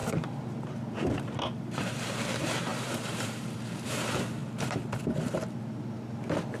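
Bubble wrap rustling and crinkling as it is pulled out of a cardboard shipping box. A few sharp taps and knocks come from the box and its contents being handled.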